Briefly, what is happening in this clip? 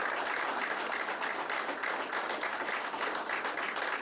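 An audience applauding.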